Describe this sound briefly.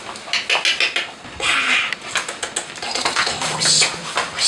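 A border collie puppy scrabbling and playing on a hard floor.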